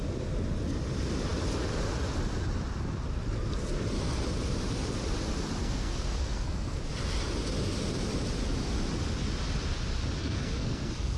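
Surf breaking and washing up a shingle beach, under a heavy rumble of wind on the microphone. One wash comes up louder about seven seconds in.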